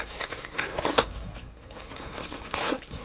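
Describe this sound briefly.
Clear plastic shrink wrap being torn and crinkled off a sports-card hobby box as it is unwrapped and opened: a run of irregular crackles.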